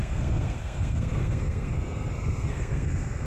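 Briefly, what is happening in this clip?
Wind buffeting the microphone, a gusty rumble, over lake surf breaking and washing up the shore.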